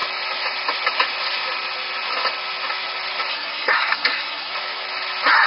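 Steady hiss and a constant low hum in a cockpit voice recording, with scattered clicks and knocks from handling in the cockpit; the loudest come about four seconds in and, as a longer knock, near the end. The engines have not yet been started.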